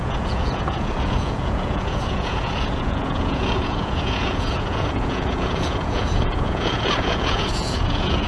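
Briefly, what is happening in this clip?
Axial SCX10 radio-controlled rock crawler's electric motor and geared drivetrain whirring as it crawls over rough stone, with tyres scrabbling and scraping on the rock.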